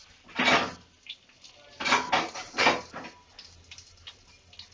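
Cumin, mustard seeds and dried red chillies spluttering in hot oil in a kadhai for a tempering: irregular sharp crackles and short bursts of spitting, a few of them much louder than the rest.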